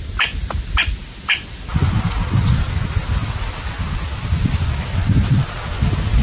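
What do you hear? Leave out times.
Outdoor insect chorus: a steady high insect whine.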